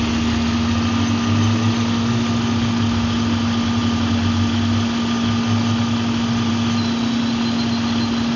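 Vehicle engine idling steadily, with a constant hum running through it, while its high-output alternator charges the battery. The low rumble thins out about six and a half seconds in.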